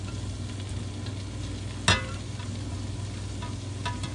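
Melted butter sizzling faintly in a stainless steel pan as pieces of corn on the cob are set into it, with one sharp clink of corn or hand against the pan about two seconds in and a few small clicks near the end.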